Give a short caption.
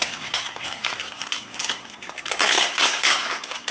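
Bubble wrap packing being handled and unwrapped, crinkling in several louder bursts with short pauses between.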